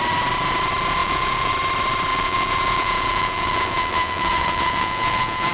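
Brushless motors and propellers of a small Reptile Cloud 149 V2 FPV quadcopter in flight, heard close up from a camera mounted on the drone. It is a loud, steady whine with a second, higher tone, rising and dipping slightly with throttle, over rushing noise.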